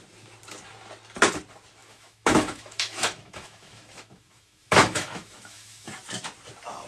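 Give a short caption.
Cardboard packaging and an RC buggy being handled on a tabletop: several sharp knocks and thumps with brief rattles.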